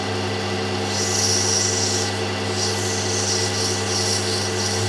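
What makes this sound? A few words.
grinding wheel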